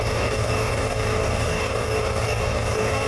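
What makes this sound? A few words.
tire inflator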